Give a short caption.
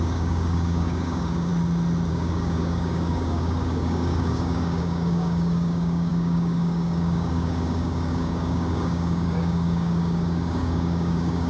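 Airplane engines heard inside the passenger cabin.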